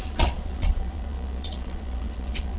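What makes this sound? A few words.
keyboard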